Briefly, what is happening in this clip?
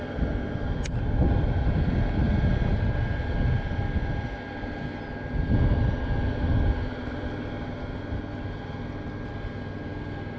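Wind gusting across the microphone in repeated low rumbles, over a steady mechanical hum that holds one pitch throughout.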